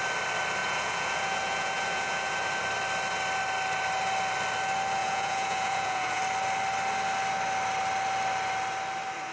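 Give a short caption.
Diesel engine of a Gomselmash Palesse 2U250A self-propelled power unit running as it drives a planter across a field.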